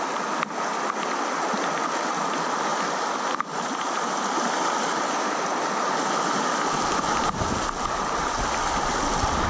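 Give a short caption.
Shallow whitewater river rushing steadily over rocks and through a logjam of branches, heard close at water level.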